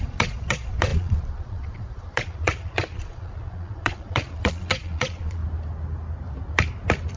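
Fixed-blade knife chopping into the end of a wooden stick laid across a log: sharp single chops in short runs of two to five, about three a second, with pauses between the runs.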